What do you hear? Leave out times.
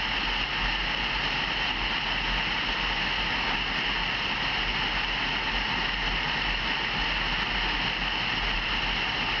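Steady tyre, wind and engine noise of a car cruising at a constant speed, heard from inside the cabin.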